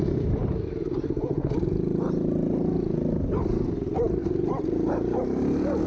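Small quad (ATV) engine running under way, its note dipping and rising with the throttle.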